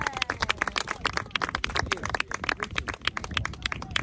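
A small group of spectators clapping fast and steadily, with a few voices, applauding a goal.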